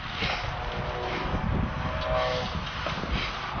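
Wind buffeting the microphone, with the rooftop tent's canvas rainfly rustling as it is spread and pulled over the tent.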